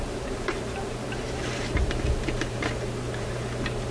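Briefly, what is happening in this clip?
Sparse light clicks and taps from hands working at a BSR record-changer's platter.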